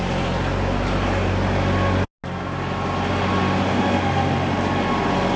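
Engine idling steadily, a low even hum. It breaks off for a moment about two seconds in.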